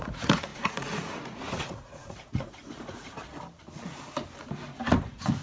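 Louis Vuitton cardboard gift box being handled and opened: irregular rustling, scraping and light clicks of cardboard and packing, with a sharper knock about two and a half seconds in and another about five seconds in.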